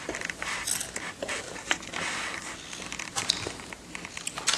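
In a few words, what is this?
handling noise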